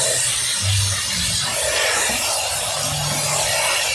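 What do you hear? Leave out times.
Marinated chicken sizzling in a pot of hot oil.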